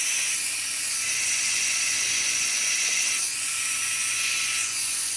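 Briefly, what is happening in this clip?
Small handheld electric heat gun running steadily: a faint, even hiss of blown air with a light high whine, warming freshly poured, still-gooey epoxy resin so it flows down the sides.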